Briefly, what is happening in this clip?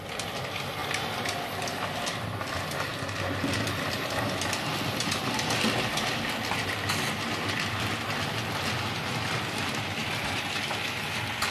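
TT-scale model freight train running along the layout's track.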